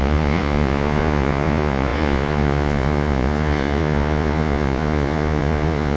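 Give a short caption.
Steady low rumble of city traffic, with no single sound standing out.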